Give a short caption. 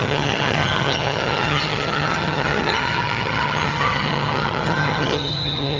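Voices talking and calling out in a large gym, with a ball bouncing on the hardwood floor now and then.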